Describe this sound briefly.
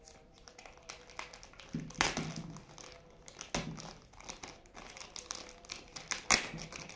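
Clear plastic packaging bag crinkling and crackling in irregular bursts as hands handle it, open it and slide a metal drive caddy out.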